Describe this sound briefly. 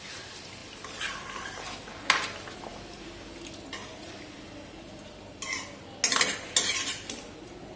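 Steel spoon stirring a watery chicken curry in a metal kadai, scraping and clinking against the pan.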